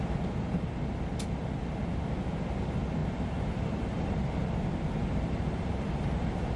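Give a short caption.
Steady rumble of engine and airflow noise inside the cabin of a Boeing 777-300ER airliner, with two faint clicks.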